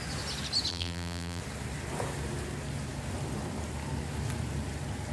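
Steady low outdoor background hum, with a short high bird chirp about half a second in.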